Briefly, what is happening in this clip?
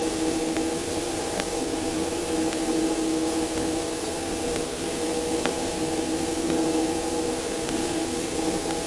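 Steady helicopter cabin noise from a Robinson helicopter flying low over an orchard: a constant hum of a few steady tones over a hiss, heard inside the cockpit.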